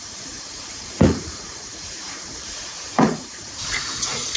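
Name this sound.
pouring liquid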